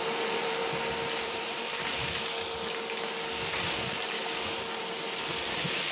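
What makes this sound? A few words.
vacuum cleaner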